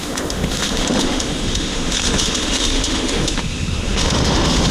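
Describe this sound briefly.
Mountain bike riding downhill.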